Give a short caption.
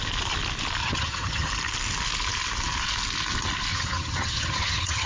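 Chopped carrots, green peppers and onion sizzling in oil in an open pot over a wood fire, with a spoon stirring and clinking in the pot now and then.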